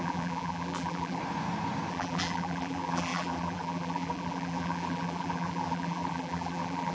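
Kitchen range-hood exhaust fan running steadily, with a few light clinks of a metal spatula against the wok and plate.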